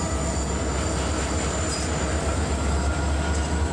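Diesel locomotive heard from inside its cab: a steady low engine drone with rail and cab noise, and a thin high whine held throughout.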